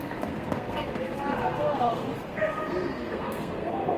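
Indistinct voices of people talking in a large hall, with a dog barking.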